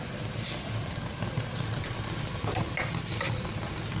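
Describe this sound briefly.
A small spoon clinking lightly against a cup several times, scattered unevenly, over a low steady background rumble.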